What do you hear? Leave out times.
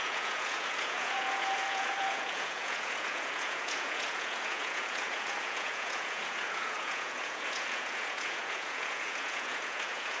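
Concert audience applauding steadily and at length.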